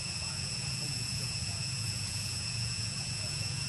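Steady chorus of insects, several unbroken high-pitched tones at once, over a low constant rumble.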